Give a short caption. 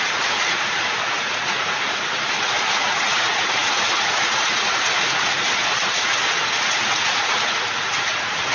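Heavy rain falling on corrugated metal roofs, a steady, even hiss.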